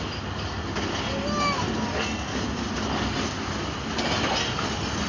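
Pakistan Railways passenger coaches rolling along the track: a steady rumble of wheels on rails with some clatter, heard from the side of the moving train.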